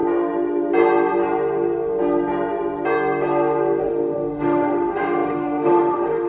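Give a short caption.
Four swinging church bells of hard cast iron, cast by Weule in 1949 and tuned d', f', g' and b', ringing together in a partial peal.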